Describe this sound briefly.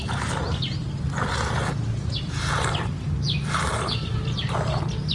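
Cow being milked by hand into a plastic cup.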